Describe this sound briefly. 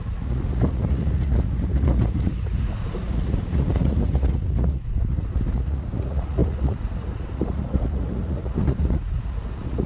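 Airflow buffeting the camera's microphone in flight under a tandem paraglider: a loud, steady low rumble broken by many short pops.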